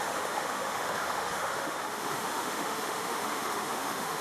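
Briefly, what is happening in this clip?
Small rocky mountain creek splashing and trickling over stones in little cascades, a steady rushing of water.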